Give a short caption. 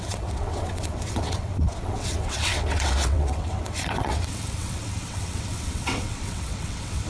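Paper pages being turned and riffled by hand, a thick journal and a small Bible.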